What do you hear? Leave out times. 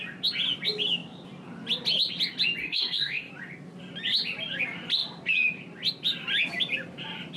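Female red-whiskered bulbul giving quick bursts of sharp, high chirping calls, phrase after phrase with short pauses, the kind of female call used to stir males to sing.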